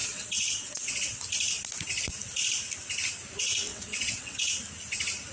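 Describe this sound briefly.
Campfire being fed with sticks.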